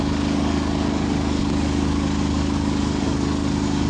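Steady, unchanging drone of a running engine.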